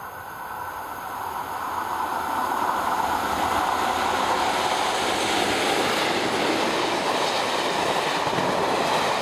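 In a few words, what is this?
diesel train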